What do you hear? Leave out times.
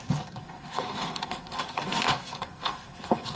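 A hobby box of hockey trading cards being unwrapped and opened and its foil packs pulled out.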